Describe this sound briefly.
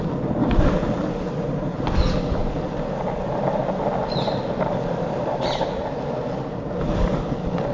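Pantheon Trip drop-through longboard's wheels rolling over asphalt, a steady rough rumble heard close up from a camera on the board.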